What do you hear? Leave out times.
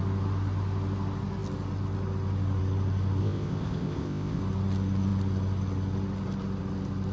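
Lawn mower engine running steadily under way across a lawn.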